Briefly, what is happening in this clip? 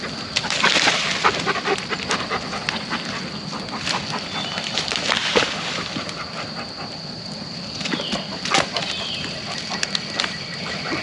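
Dry dead wood cracking and snapping, with a handful of sharp cracks spread through, as sticks and rotted pieces are broken off a stump and tossed onto a burning brush pile. A steady high-pitched hum sits in the background.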